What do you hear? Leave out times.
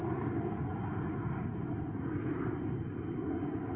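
Aircraft engines close by.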